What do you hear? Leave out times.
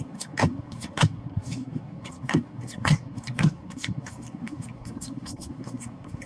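Trading cards being handled and flipped through.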